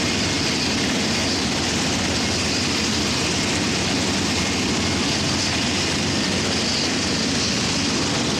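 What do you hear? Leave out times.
Distant military helicopters (UH-60 Black Hawk, Mi-17, AW149) running on the ground with engines started: a steady, loud turbine whine and rotor noise that holds level throughout.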